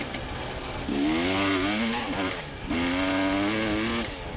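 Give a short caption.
Dirt bike engine being ridden hard, its pitch rising and falling over and over as the throttle is opened and closed and the gears change.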